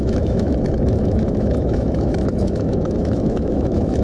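Steady rumble of the electric drift trike rolling on asphalt, with wind on the microphone. Over it runs a fast string of light clicks.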